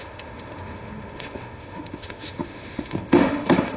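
Handling noise of brass air-hose fittings being threaded on by hand: soft rustles and small ticks, then a few sharp clicks of metal a little after three seconds in.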